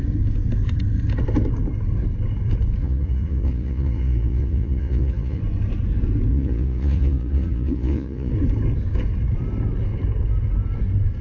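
Steady wind rumble on the microphone of a cyclocross bike ridden at race pace, with scattered clicks and knocks from the bike over rough ground.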